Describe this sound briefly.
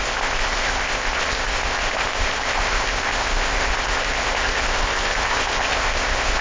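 Steady stream-like rushing of flowing water over a constant low hum, with a fast, even pulsing in loudness.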